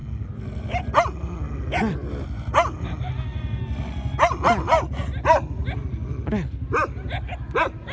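Dogs barking: about a dozen short barks at irregular intervals, several falling in pitch, over a steady low rumble.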